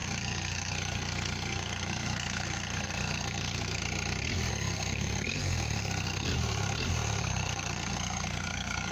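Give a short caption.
Isuzu 4JA1 four-cylinder diesel engine, out of the vehicle, running steadily.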